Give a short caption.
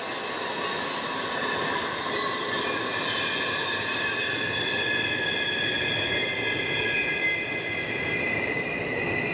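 Double-stack container freight train rolling past, its wheels squealing in several high pitches that shift and overlap over the steady rumble of the cars.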